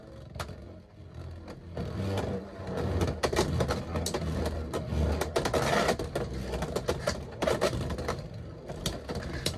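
Two Beyblade X tops, Tyranno Beat 4-80 Rush and Dronzer S 9-60 Low Flat, spinning in a plastic stadium. Their tips whir steadily on the floor, broken by many sharp clicks as they hit each other and the stadium wall, with the busiest stretch in the middle.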